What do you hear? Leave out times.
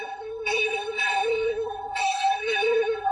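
A small 50 kg soul bell (about 42 cm across, note a2), cast by Miklós Gombos, rung by hand-pulled rope in the cemetery chapel's turret.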